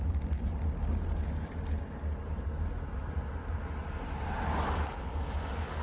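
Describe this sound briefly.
Wind buffeting the microphone as a strong, steady low rumble, over road traffic.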